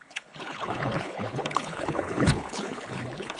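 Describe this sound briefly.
Kayak paddling: paddle blades splashing into the water stroke after stroke, with water washing along the hull.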